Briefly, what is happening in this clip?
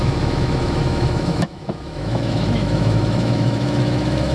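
Campervan engine and road noise heard from inside the cab while driving: a steady drone.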